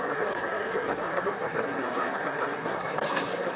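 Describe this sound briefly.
Steady running sound of a BR Class 31 diesel locomotive from a 7mm scale model shunting on the layout, with no breaks or changes in level.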